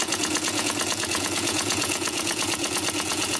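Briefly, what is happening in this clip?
Yamato straight-stitch sewing machine running fast, stitching denim in a steady, even rhythm.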